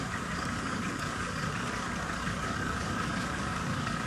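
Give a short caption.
Antique tractor's engine working under load on a pull, running steadily.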